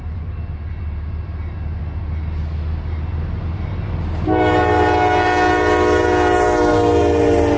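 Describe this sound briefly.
CSX diesel freight locomotives approaching with a rising engine rumble and sounding three long blasts of a multi-note air horn, the third the loudest and nearest.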